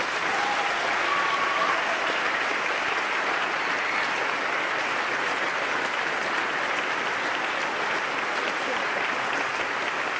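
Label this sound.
applause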